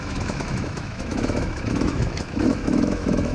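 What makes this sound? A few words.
motorcycle engine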